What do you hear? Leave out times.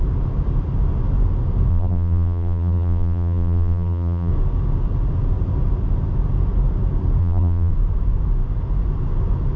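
2024 Porsche Cayenne on the move at a steady pace: an even, low rumble of engine and road noise, with no changes in pitch or sudden sounds.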